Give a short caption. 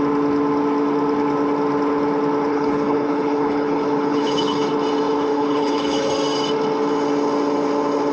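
Edgwick metal lathe running under power, a steady gear whine from the headstock.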